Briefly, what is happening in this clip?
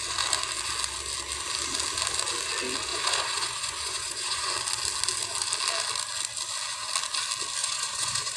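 Electric arc welding on a steel column base: the arc crackles and sizzles steadily as the bead is laid.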